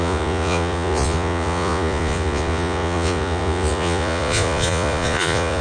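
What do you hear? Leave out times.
Scattered small clicks and taps as a katana replica's wooden scabbard and its metal end ring are handled on a workbench.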